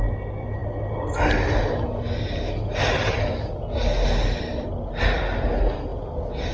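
A person breathing hard and fast close to the microphone: about six noisy breaths, each under a second, beginning about a second in, over a steady low rumble.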